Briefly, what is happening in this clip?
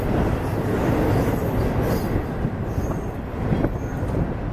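Freight cars rolling across a steel railroad bridge: a steady heavy rumble of wheels on rail with knocking clatter, and a few brief high wheel squeals.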